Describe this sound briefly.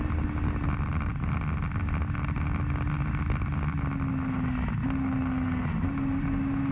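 Open-wheel race car's engine at racing speed, heard from the car's own onboard camera.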